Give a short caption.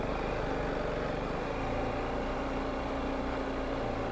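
TVS Apache RR310's single-cylinder engine running steadily as the motorcycle is ridden up a rough track, heard from the rider's helmet.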